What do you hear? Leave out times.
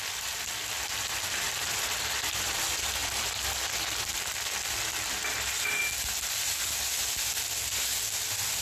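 Onion paste sizzling and frying in hot mustard oil in a metal kadai, stirred with a wooden spatula.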